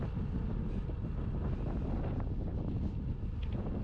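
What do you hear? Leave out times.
Wind rumble on the microphone mixed with tyre and road noise from a bicycle riding along a road, steady throughout.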